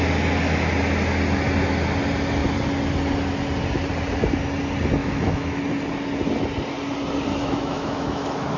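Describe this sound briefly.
Mack heavy-haulage prime movers' diesel engines pulling a heavily loaded multi-axle trailer slowly past: a steady deep engine drone over swelling tyre and road noise.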